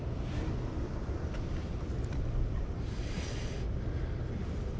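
Steady low rumble of wind buffeting the microphone by the sea, with two brief hissing swells, about two and a half seconds in and near the end.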